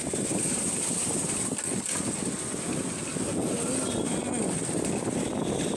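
Street traffic noise heard while riding a bicycle along a town road, with indistinct voices mixed in.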